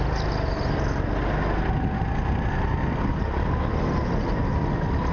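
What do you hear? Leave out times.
Go-kart engine running hard under the seat, heard on board.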